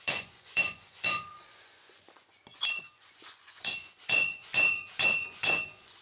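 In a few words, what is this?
hammer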